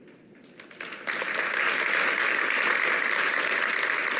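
Audience applauding, with the clapping starting about a second in and fading out near the end.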